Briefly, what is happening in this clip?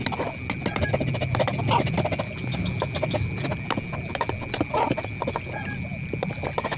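A broad-bladed knife chopping and paring the husk off a coconut on a wooden chopping block.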